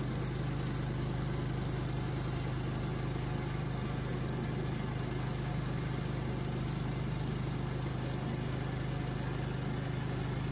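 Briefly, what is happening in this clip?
Engine of a Clarke model 50 portable bandsaw mill running steadily under load while its band blade saws through a white pine log.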